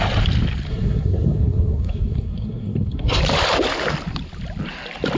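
Hooked redfish thrashing and splashing at the surface beside a kayak, with a loud splash about three seconds in. Wind buffets the microphone throughout.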